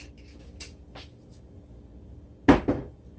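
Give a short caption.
Kitchen handling noises on a countertop: a few faint clicks and taps.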